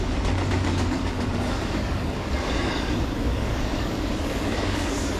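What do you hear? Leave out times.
Intermodal freight train's double-stack container cars rolling past: a steady rumble and clatter of steel wheels on the rails.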